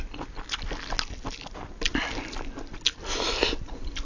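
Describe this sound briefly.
Close-up chewing of chicken gizzard curry and rice eaten by hand: wet mouth clicks and smacks, with the squish of rice being mixed with the fingers.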